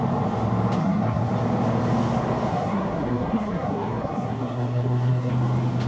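City bus engine running with a steady low drone, heard from inside the bus; the engine note strengthens about four and a half seconds in.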